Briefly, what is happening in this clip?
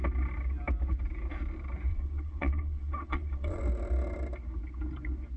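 Sailboat under way.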